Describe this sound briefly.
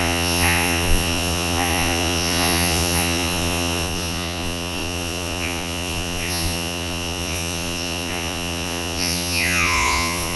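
Forest ambience.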